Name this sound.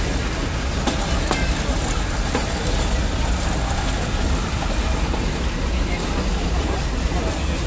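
train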